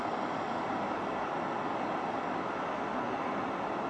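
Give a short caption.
Handheld gas torch burning with a steady, loud rushing hiss as it heats copper scraps in a small clay crucible to melt them.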